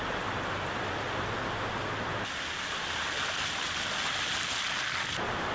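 Floodwater rushing, a steady noisy wash. About two and a half seconds in it gives way to a car driving over a wet, muddy road, its tyres hissing louder as it nears. Near the end it switches back to rushing floodwater.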